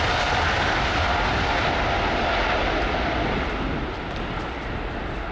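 Jet airliner's engines passing close by, loud with high whining tones over the rush, fading from about three and a half seconds in as the plane moves away.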